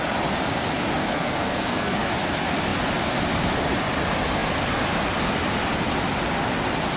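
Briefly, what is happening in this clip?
River water pouring over a curved concrete dam spillway and churning in the white water below.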